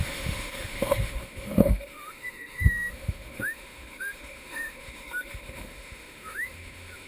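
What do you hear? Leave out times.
Whitewater river rapids rushing and splashing around a raft.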